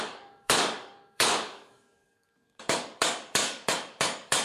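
Hand hammer striking steel rivets through flat steel bar, backed on a solid steel block, to set the rivet heads. There are three heavy blows about two-thirds of a second apart, each with a short metallic ring, then a pause of about a second, then quicker blows about three a second.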